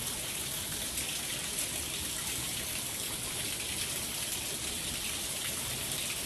Swindale, UK - waterfall (cave)
recorded inside a small "cave" next to waterfalls on Swindale Beck. Zoom H2n.
5 May 2022, 16:44